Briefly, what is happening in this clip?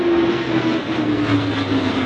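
The four TP400 turboprops of an Airbus A400M Atlas drone as the aircraft flies low past. The sound builds, with the propeller tone holding steady.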